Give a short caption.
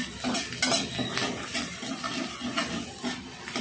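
Perforated steel skimmer spoon scraping and clinking against a steel wok while stirring chopped garlic frying in a little oil, with a light sizzle underneath.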